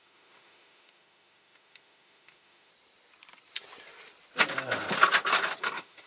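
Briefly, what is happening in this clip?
Light clicks and small handling noises as plastic parts are pressed onto a diecast toy model on a paper towel.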